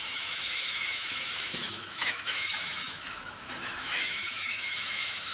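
Milking machine teat cups hissing as they suck in air while being fitted onto a cow's teats under vacuum, with sharper sucking surges about two and four seconds in.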